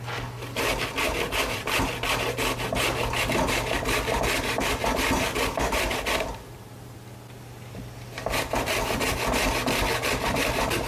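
A peeled sweet potato grated on a stainless steel box grater into a glass bowl, in quick rasping strokes about three a second. The strokes break off for about two seconds midway, then start again.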